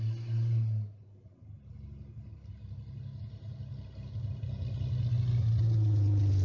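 BMW E30 325i's straight-six engine running as the car drives toward the microphone, the hum building steadily and loudest near the end.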